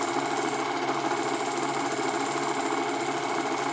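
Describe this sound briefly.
Cine film projector running with a steady mechanical whirr.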